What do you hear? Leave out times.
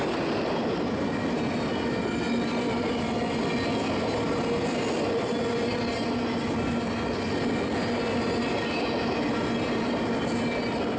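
Freight cars of a long intermodal train (autoracks and double-stack container well cars) rolling steadily past, steel wheels on rail making a continuous loud rumble with steady squealing tones from the wheels on top.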